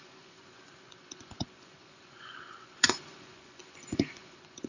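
A few faint, scattered clicks and taps over a low steady hum, the loudest about three seconds in and a small cluster near the end.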